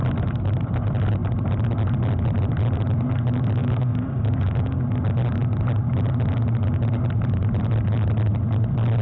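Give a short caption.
Loud, steady rumble picked up by a handlebar-mounted action camera in its waterproof housing as a mountain bike rolls over a dirt trail: tyre and trail vibration through the bars, with wind on the microphone.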